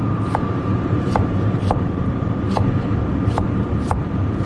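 Cleaver slicing through a cucumber onto a wooden chopping board: about seven sharp knocks at uneven intervals of half a second to a second, over a steady background hum.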